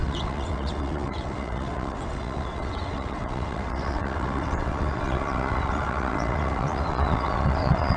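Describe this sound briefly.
Low, steady outdoor background rumble with faint, scattered bird chirps.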